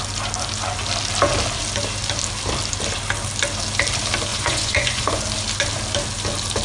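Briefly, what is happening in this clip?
Garlic frying in melted butter in a nonstick saucepan, sizzling with many sharp crackling pops while a wooden spoon stirs it around the pan. The garlic is being cooked until it browns.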